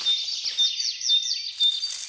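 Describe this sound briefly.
Small hammer tapping a miniature fence post into sand.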